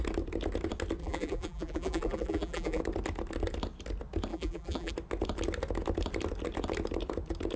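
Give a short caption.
Fast, steady two-handed typing on a Norbauer Heavy-9 Topre keyboard fitted with Deskey sliders, BKE-style rubber domes and silencing rings. It is a dense run of low-pitched key clacks, broken by a few brief pauses.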